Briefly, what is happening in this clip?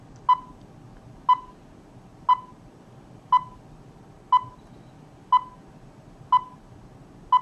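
Countdown beeps.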